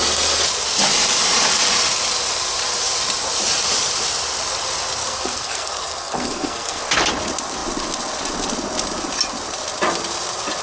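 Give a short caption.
Beef rib steak sizzling on a charcoal grill's grate.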